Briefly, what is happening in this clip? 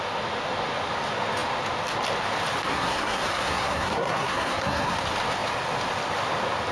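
Heavy rain from a severe thunderstorm: a steady loud rushing hiss.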